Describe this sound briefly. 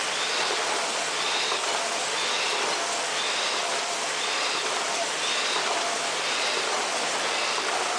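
Automatic flute laminator running at full production.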